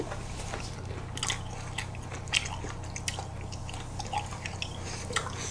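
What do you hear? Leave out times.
Eating sounds from a Dwaeji Bar, a chocolate-coated ice cream bar: irregular crisp clicks and crackles as the crunchy coating is bitten and chewed, picked up close to the microphone.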